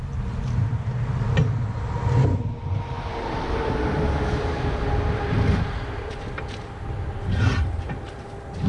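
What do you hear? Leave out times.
Irregular metal knocks and clunks as a steel bar is levered around a car tire's bead to pry it off a steel rim on a homemade manual tire changer.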